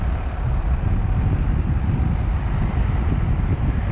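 Steady wind rumble on the microphone of a riding cyclist's camera, with city road traffic underneath.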